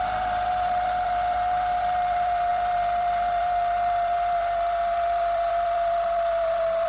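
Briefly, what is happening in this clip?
Model-airplane glow engine running at high speed on the bench: a loud, steady, high-pitched drone whose pitch sinks slowly and evenly as the engine gradually slows.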